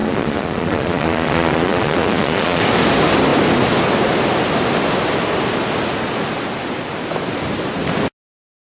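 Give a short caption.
Gentle ocean waves breaking on a beach.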